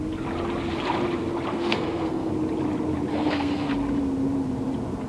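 A passing motor engine droning steadily, its pitch slowly falling as it goes, with a rushing noise over it.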